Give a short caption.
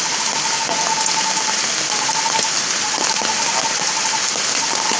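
Heavy rain falling steadily, with many sharp individual drop impacts.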